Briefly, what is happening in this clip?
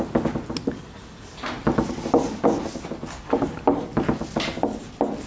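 Marker pen drawing on a whiteboard: a run of short, squeaky strokes as lines and letters are drawn.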